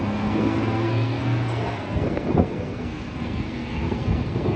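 Low rumble of a distant Boeing 737 jet airliner on approach, with wind gusting on the microphone. A steady low hum is strong for the first two seconds or so, then fades.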